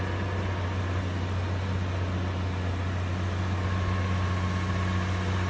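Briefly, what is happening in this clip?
Heavy truck's diesel engine running steadily.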